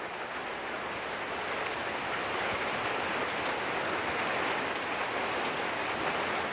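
Hail and rain falling hard on a roof, a dense steady patter that swells and then fades out near the end.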